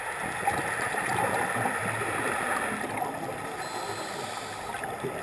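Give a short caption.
Scuba divers' regulator breathing underwater, heard muffled through a GoPro's dome housing.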